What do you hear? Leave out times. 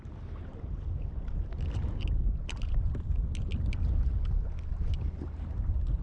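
Wind rumbling on the microphone over choppy open water, with scattered faint clicks and ticks.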